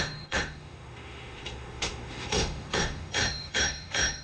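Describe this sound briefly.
Hand hammer striking hot steel on an anvil, drawing out fork tines.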